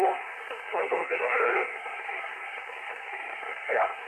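Voices of ham radio operators heard through a 2-metre amateur radio transceiver's speaker, thin and band-limited, with short bits of speech at the start and again about a second in. Then comes about two seconds of steady channel hiss with no voice, and speech returns just at the end.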